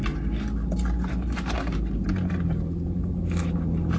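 A person chewing a mouthful of burger close to the microphone, with small wet mouth clicks now and then, over a steady low hum.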